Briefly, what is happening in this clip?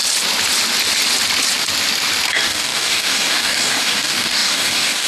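Hand masonry work: a steel trowel scraping and knocking, and rocks set into wet cement mortar, heard as scattered clusters of short scrapes and clicks over a steady rushing background.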